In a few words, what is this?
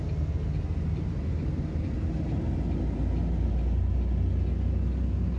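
vehicle engine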